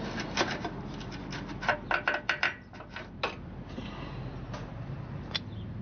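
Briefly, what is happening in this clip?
Hand tools and metal parts clinking and knocking during front suspension work.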